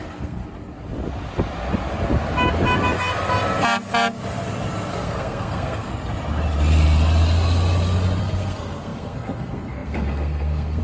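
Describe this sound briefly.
Truck air horns sounded over diesel truck engines and passing traffic.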